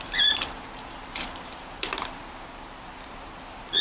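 Light clicks and rustles of a USB-C charging cable being uncoiled and pulled out by hand. A pet bird gives a short chirp about half a second in and again near the end.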